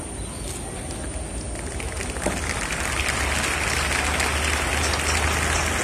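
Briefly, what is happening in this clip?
Outdoor background noise.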